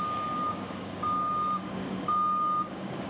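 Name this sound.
backup alarm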